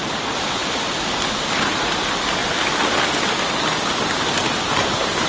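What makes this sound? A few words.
plastic bag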